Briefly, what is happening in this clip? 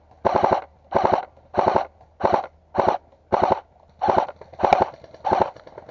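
Airsoft gun firing about eleven short full-auto bursts of rapid shots, the first the longest, with brief pauses between them.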